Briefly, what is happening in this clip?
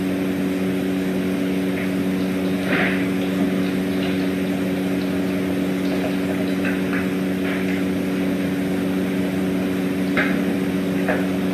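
Steady low machine hum made of a few level tones, with scattered short clicks and taps from kittens eating at their food bowls and moving about.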